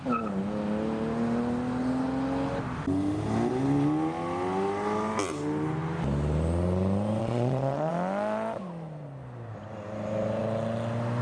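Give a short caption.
Several modified cars accelerating hard one after another, their engines revving up in pitch and breaking off at each gear change, again and again.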